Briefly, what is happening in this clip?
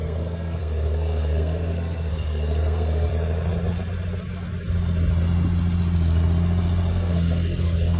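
John Deere 8335R tractor's 9.0-litre six-cylinder diesel running steadily under load while pulling a wide disc harrow through the soil. A deep, even engine note.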